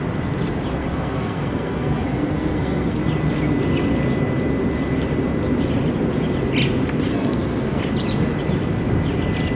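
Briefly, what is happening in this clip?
Scattered short, high chirping call notes from a flock of Japanese grosbeaks feeding on the ground, over a steady background hum.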